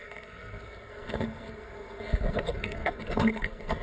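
Pool water sloshing around a waterproof camera housing held at the surface, muffled. About two seconds in it grows louder, with irregular knocks and small splashes as a hand grabs the camera.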